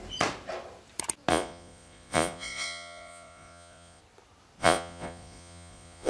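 Knocks and clatter of metal cooking utensils being handled. One strike a little over two seconds in sets a metal vessel ringing like a bell for about a second and a half.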